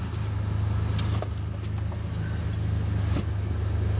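Car engine idling, a steady low drone heard from inside the cabin, with two short clicks, one about a second in and one near the end.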